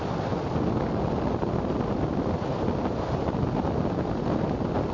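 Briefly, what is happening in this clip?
Steady wind rush over the mounted camera's microphone on a BMW K1300S motorcycle riding at about 40 to 70 mph, with no sudden changes.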